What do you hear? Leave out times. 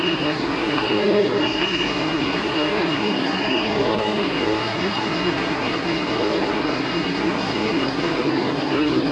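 John Deere self-propelled forage harvester's diesel engine running steadily.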